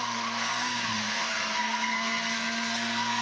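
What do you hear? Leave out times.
A rally car's engine driven hard through a slalom, its pitch repeatedly dropping and climbing again as the driver lifts, brakes and accelerates between gates. Its tyres squeal on the asphalt through the turns.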